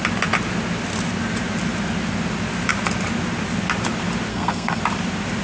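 A few faint, light clicks, scattered irregularly, as the small magnetic elements taken from a Miwa VM88 cam lock are handled and set down in a parts tray.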